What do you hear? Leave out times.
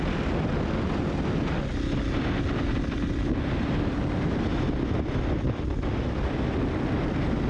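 KTM 500 EXC-F single-cylinder four-stroke dirt bike engine running at a steady cruise, its pitch dipping and recovering briefly a few times as the throttle is eased and reopened.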